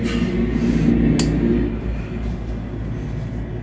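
Table lamp's switch clicking once, about one and a half seconds in, over a steady low hum of room tone.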